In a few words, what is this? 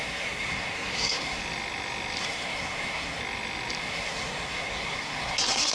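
handling noise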